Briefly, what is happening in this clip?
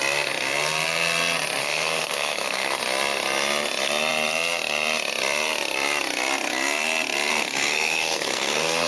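Engine and propeller of a 2-metre 3D Edge radio-controlled aerobatic plane in flight, a continuous buzzing drone whose pitch swings up and down over and over as it manoeuvres.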